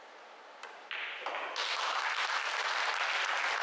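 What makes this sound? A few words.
crowd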